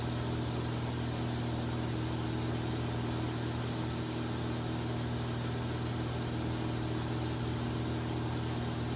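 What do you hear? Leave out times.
Zlín Z 42 light aircraft's six-cylinder Avia M 137 piston engine and propeller running steadily in flight, a loud low drone that holds one pitch throughout.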